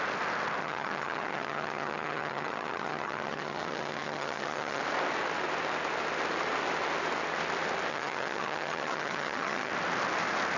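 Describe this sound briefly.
Steady wind noise on the microphone of a moving Honda Rebel 250 motorcycle, with the bike's air-cooled parallel-twin engine running evenly underneath at cruising speed.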